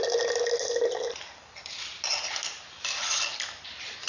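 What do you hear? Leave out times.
A metal spoon clinks and scrapes in a small metal camping cup.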